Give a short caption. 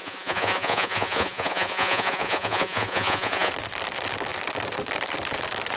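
Heavy rain falling steadily, a dense hiss of countless drops.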